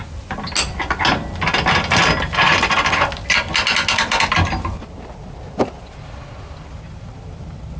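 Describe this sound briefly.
Metal clanking and ratcheting from a portable band sawmill's hand-set log clamps and dogs as the log is secured, with no engine running.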